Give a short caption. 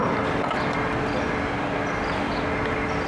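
Car doors of an MPV.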